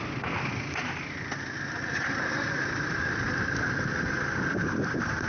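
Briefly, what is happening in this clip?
Scattered clicks and knocks of hands handling the cover and wires of a sliding-gate operator's controller.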